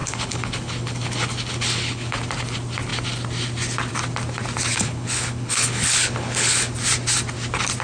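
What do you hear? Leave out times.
Pen writing on paper: faint, irregular scratching strokes and small ticks.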